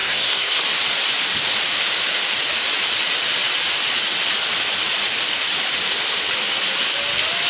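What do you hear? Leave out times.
Waterfall pouring into a rock pool: a loud, steady rush of falling and churning water.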